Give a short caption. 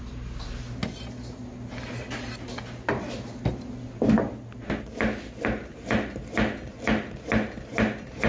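Chef's knife slicing cucumber and carrot against a cutting board, over a low steady hum. A few scattered knocks come first.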